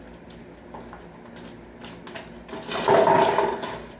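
Arrows knocking and sliding against a homemade cardboard-tube back quiver made of taped Pringles cans: a few light clicks, then a louder scraping rattle with a hollow ring from the tube for about a second near the end.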